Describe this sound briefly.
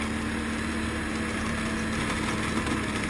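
ATV engine running at a steady speed as the quad climbs a trail.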